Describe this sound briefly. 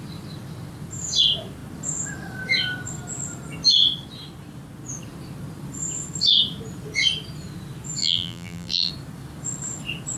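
Small birds chirping faintly: many short, high chirps scattered throughout, with an occasional lower whistle that slides down in pitch.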